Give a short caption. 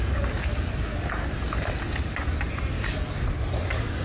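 Hand-pump pressure sprayer misting water wax onto a car, a soft spray hiss with scattered light clicks and taps at irregular intervals.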